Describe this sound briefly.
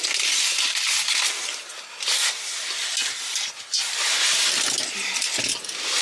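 Crinkling and rustling of a clear plastic food wrapper handled while eating, in spells of crackling separated by short pauses.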